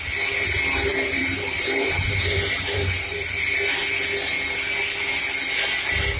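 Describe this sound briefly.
Three-roll plate rolling machine running on its chain drive, rolling a steel sheet into a cylinder. Its drive gives a steady hum, while the sheet scrapes and rattles against the rolls with an on-and-off low rumble.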